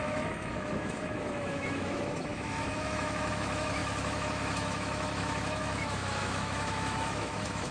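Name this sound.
tractor engine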